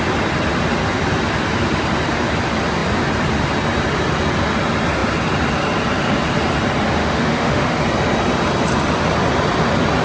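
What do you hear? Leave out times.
Steady rushing noise of airflow and engines heard from inside an airliner in cruise flight.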